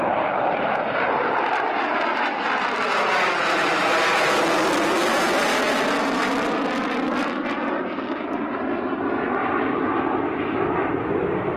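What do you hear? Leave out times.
Panavia Tornados' twin RB199 turbofan engines at take-off power as the jets climb out and pass overhead.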